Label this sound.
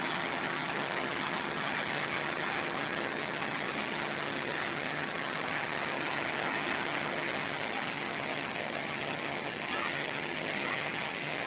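falling water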